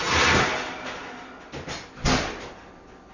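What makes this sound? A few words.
door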